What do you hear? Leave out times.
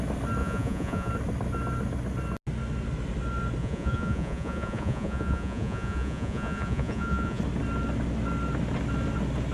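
Volvo EC210D crawler excavator's diesel engine running steadily while its travel alarm beeps at an even pace.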